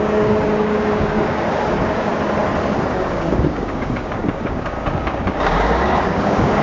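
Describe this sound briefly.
Caterpillar 3406B inline-six diesel engine of an International F-9370 dump truck idling with an even, rapid beat. The seller lists this engine as one that knocks and smokes.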